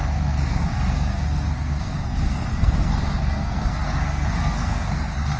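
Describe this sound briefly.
Tractor engine working under load, driving a 1967 Taarup trailed forage harvester as it cuts grass and blows it into a silage trailer.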